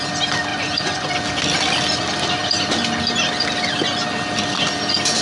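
Store background with a steady faint hum, overlaid by scattered light clicks and rattles of small packaged goods being handled and pulled from a rack.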